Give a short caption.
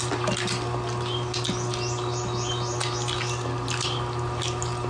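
Close-up eating sounds: people chewing crispy fried chicken and rice by hand, with frequent small wet clicks, lip smacks and crunches, over a steady low hum.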